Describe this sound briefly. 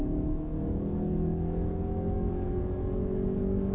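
Car engine heard from inside the cabin under full-throttle acceleration from a standstill.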